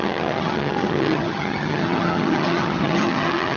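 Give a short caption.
Monster truck's supercharged V8 revving up and down hard as it jumps and drives over dirt ramps.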